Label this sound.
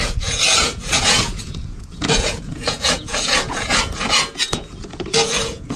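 scraping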